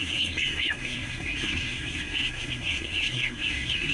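A flock of ducklings and goslings peeping constantly, many short high peeps overlapping, with a couple of rising peeps about a second in. A steady low hum runs underneath.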